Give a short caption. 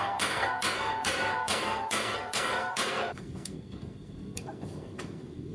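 A hammer striking a chisel against a forged scrap-steel canister billet held in a bench vise, cutting the canister off the billet. The strikes ring like metal.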